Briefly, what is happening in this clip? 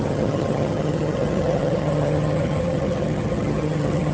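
Bobcat skid steer's diesel engine running steadily while it moves and stacks hay bales.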